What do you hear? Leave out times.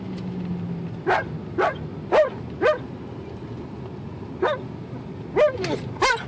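Alaskan Malamute barking in short bursts of sharp barks.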